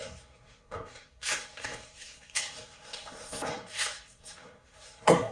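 Brown gummed paper tape being cut from the roll with scissors and handled: a string of short, irregular papery snips and rustles, the sharpest one near the end.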